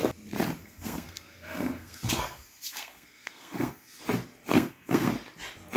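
Golden retriever puppy sniffing at a bedsheet: a run of short, irregular sniffs, with a lull about two and a half seconds in before they pick up again.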